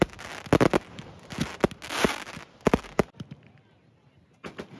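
Boxed fireworks firing: a rapid string of sharp bangs and crackles, with a rushing hiss about two seconds in. The bangs drop away for about a second, then a few more come near the end.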